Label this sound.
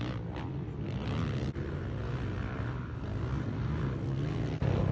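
motocross bike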